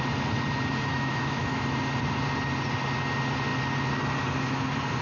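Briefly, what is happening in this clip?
Utility bucket truck's engine idling steadily, a low even drone that does not change.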